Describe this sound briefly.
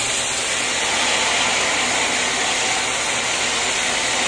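Band sawmill running and sawing a teak log lengthwise.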